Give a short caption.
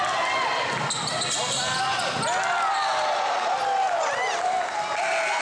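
Live audio of a basketball game in a gym: the ball bouncing on the hardwood court under the shouts and calls of spectators and players, with a reverberant hall sound.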